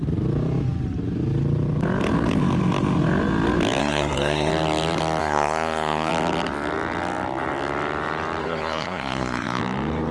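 Drag-racing motorcycles running hard at high revs, the engine pitch wavering up and down. It grows louder and busier about one and a half seconds in, and there is a rise-and-fall rev near the end.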